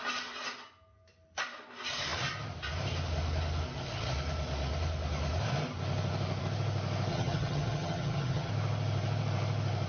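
A Ford V8 engine being cranked over by its starter, which screams because the wrong drive plate is fitted. It catches about one and a half seconds in and settles into a steady run, a first start after months of standing.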